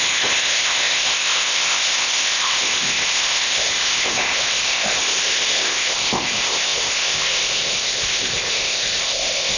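Chicken pieces deep-frying in a pot of hot oil: a steady, loud sizzle, with a couple of light clicks from the tongs in the pot.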